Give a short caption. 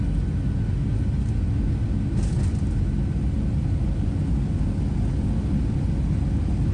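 Boeing 757-200 jet engines at takeoff thrust, heard from inside the cabin over the wing: a loud, steady low rumble with a faint steady whine through the takeoff roll and into the climb.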